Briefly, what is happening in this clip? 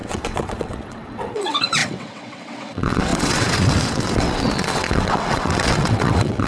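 A golden retriever rubbing and rolling his head against the bedding in reaction to ear cleanser just put in his ear.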